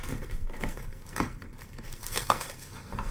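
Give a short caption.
Plastic wrapping crinkling and tearing in irregular crackles as a sealed hockey card box is cut open and unwrapped.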